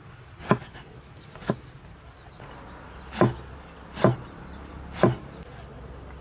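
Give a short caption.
Cleaver and kitchen knife chopping bitter melon and cucumber on a round wooden cutting board: about a dozen sharp, separate knocks at an uneven pace.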